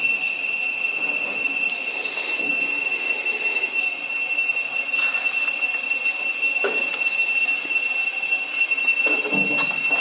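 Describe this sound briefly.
Insects chirring in a continuous high-pitched drone that never changes in pitch or loudness, with a few faint short sounds over it.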